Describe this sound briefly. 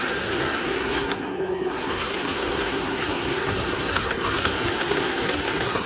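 Electric drive motors and gearboxes of a small 1/35 Q-version ZTZ-99A remote-control tank whirring as it drives and turns. The whine rises in pitch as the motors speed up and falls as they slow.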